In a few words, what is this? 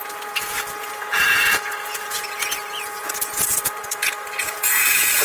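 food processor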